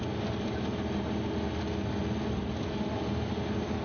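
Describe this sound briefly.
Car engine and tyre noise heard inside the cabin while cruising on a highway: a steady drone.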